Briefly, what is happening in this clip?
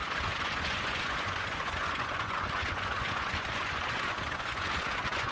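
Steady rush of wind and road noise from a moving motorcycle, with a low rumble underneath.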